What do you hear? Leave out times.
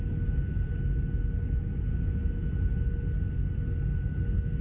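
Steady cabin noise of a Boeing 737-800 with CFM56-7B engines: a loud low rumble with an even whine from the engines.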